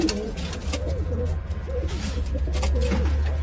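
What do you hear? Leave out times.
Kanta fancy pigeons cooing over and over, the low coos coming in close runs, with occasional sharp clicks among them.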